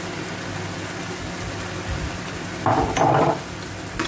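Onions, peppers and minced meat sizzling steadily in a frying pan, with a loud wooden spatula scrape and knock against the pan about three seconds in.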